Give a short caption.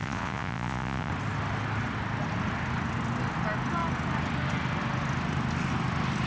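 A small engine running steadily with a low, even hum.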